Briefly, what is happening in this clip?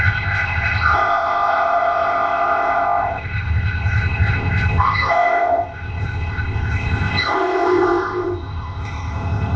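Diesel locomotive air horns sounding over engine rumble.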